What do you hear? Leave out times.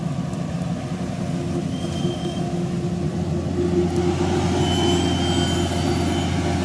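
Heavy farm machinery engines running steadily.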